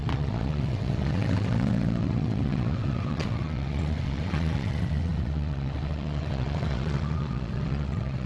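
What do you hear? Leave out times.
Motorcycle engines rumbling as bikes ride past, with people's voices mixed in.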